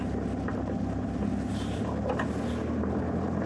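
Steady low hum of a car's engine and tyres heard from inside the cabin while driving slowly on a snow-covered road. There is a light click just after the start.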